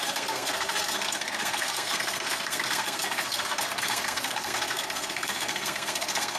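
Belt-driven tyre-rubber cutting machine running, its blades chopping rubber strips into chips with a loud, rapid clatter that cuts off suddenly near the end.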